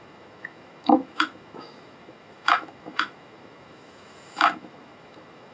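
A handful of sharp, faint clicks and light taps, about five spread over four seconds, from small parts being handled on a desk while e-liquid is dripped onto the cotton wick of a rebuildable vape atomizer.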